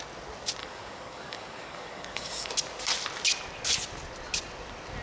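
Tennis shoes scuffing and squeaking on a hard court as a player moves, a quick cluster of sharp scuffs with one brief squeak in the middle.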